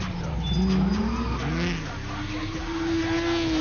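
Drift car engine revving up and down, then held at high revs, with tyres squealing as the car slides.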